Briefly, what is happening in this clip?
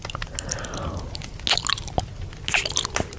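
Close-up wet mouth sounds on a 3Dio binaural microphone's silicone ear: licking, smacking and clicking ASMR 'ear eating', opening with a quick regular run of tongue-flutter clicks. Soft breathy stretches come between scattered sharp wet clicks.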